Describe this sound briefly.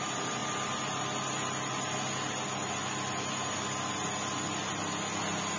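Richpeace CNC template sewing machine stitching quilting lines through a jacket panel held in a PVC template: a steady mechanical whir from the running sewing head.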